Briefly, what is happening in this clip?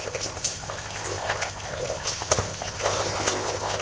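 Water splashing and trickling, with many small irregular splashes throughout.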